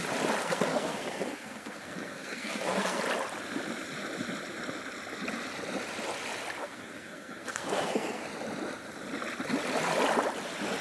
Cadzand, Nederlands - The sea
On the large Cadzand beach, quiet sound of the sea during the low tide.